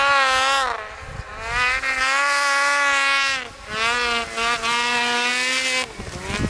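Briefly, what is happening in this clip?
Snowmobile engines revving.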